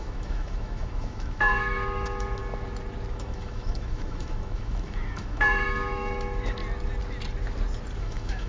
Town Hall. Umeå. Bells and Glashuset
12pm Town Hall bells followed by live event in the Glashuset situated in the main square.